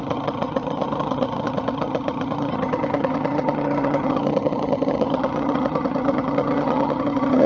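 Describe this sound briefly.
Enduro motorcycle engine running at steady revs.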